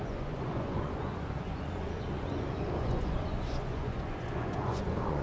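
Low, steady drone of a passing inland cargo ship's diesel engine, with a rough wash of noise over it. A few faint, short high chirps come near the end.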